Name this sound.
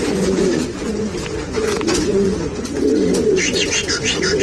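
pigeon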